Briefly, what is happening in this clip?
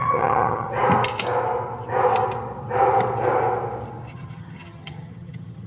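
Kitten crying out during rough play.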